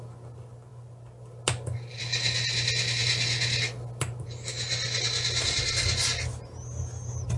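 Two faint push-button clicks, each followed by a Tortoise switch machine's small motor whirring with a thin steady whine for about two seconds as it throws the turnout points. A low steady hum runs underneath.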